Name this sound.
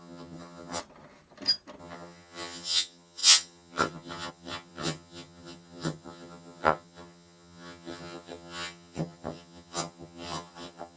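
clamps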